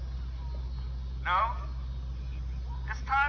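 A man's voice through a megaphone calling out short phrases, once about a second in and again near the end, over a steady low rumble.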